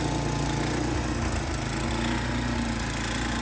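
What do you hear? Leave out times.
Yard Machines two-stage snowblower's small gas engine running under load while clearing snow.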